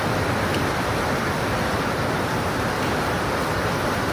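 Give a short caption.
Heavy tropical rain falling in a steady, dense hiss.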